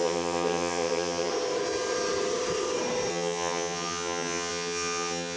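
Steady mechanical hum and whine of a running CNC wood router, its level easing slightly about three and a half seconds in.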